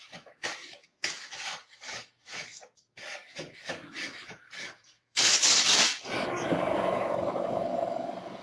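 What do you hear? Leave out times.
Compressed air from a hand-held blow nozzle hissing in bursts while it is worked between a plaster casting and its mold to break them apart, over a steady motor hum.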